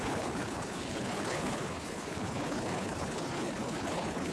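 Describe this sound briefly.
A steady engine drone that runs on without a break.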